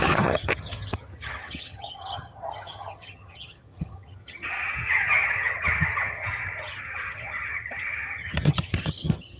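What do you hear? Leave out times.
Small birds chirping in short, high calls throughout.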